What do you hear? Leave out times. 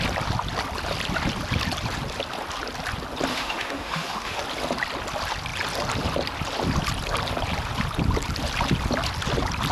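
Wind buffeting the microphone over choppy water slapping and splashing against an Epic V8 surfski's hull as it is paddled through wind-driven waves.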